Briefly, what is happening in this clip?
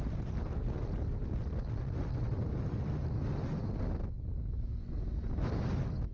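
Wind rushing over a helmet-mounted camera microphone with road and engine noise from a motorcycle riding at highway speed.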